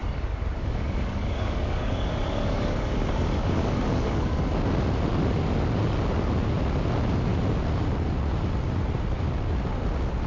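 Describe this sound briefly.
Motorcycle under way at road speed: steady rushing wind on the microphone over the running parallel-twin engine of a Honda NC750X DCT.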